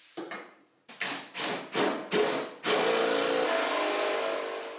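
A Bosch drill boring a 35 mm hinge-cup hole in a cabinet door with a Forstner bit, cutting steadily from about three seconds in. Before that come about five short, separate bursts of sound.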